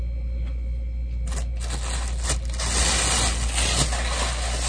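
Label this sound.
plastic bag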